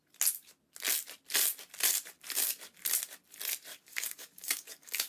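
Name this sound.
slime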